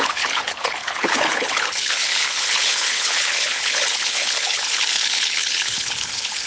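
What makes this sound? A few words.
rice washing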